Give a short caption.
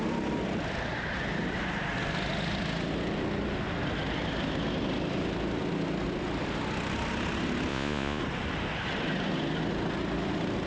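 Rimo 13 hp rental kart's engine running hard, its pitch rising and dropping back again and again as the kart accelerates out of corners and lifts into the next ones.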